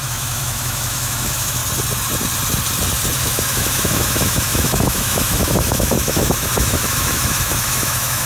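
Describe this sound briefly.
Chevrolet El Camino engine idling steadily with the hood open.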